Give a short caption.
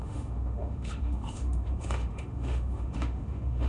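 A person biting and chewing a piece of fried meat coated in chili sambal: a run of irregular sharp crunches over a steady low hum.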